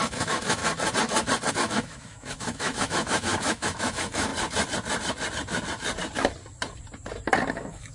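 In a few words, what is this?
rasping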